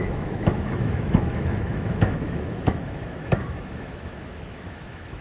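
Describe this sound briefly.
GWR Manor-class 4-6-0 steam locomotive running slowly past.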